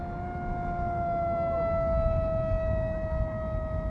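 Electric motor whine of a radio-controlled foam C-17 Globemaster III model plane flying overhead: one steady high tone that falls slightly in pitch and swells a little about halfway through.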